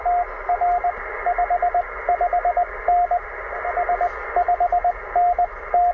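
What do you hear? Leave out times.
Morse code (CW) from a Penntek TR45L HF transceiver: a single tone keyed in dots and dashes over band hiss.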